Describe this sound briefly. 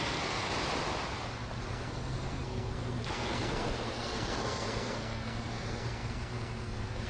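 Sea waves breaking on a sandy beach.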